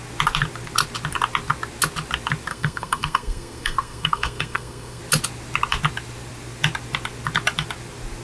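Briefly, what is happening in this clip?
Continuous typing on a Redragon K589 low-profile mechanical keyboard with linear Outemu Red switches, tape-modded and fitted with low-profile PBT doubleshot keycaps: rapid key strokes in quick runs with short pauses between them.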